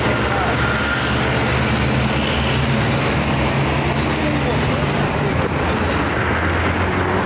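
A vehicle engine running steadily at idle amid street noise, with scattered voices.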